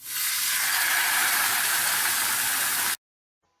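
A steady, high-pitched hiss that swells in just after the start, holds for about three seconds and cuts off suddenly.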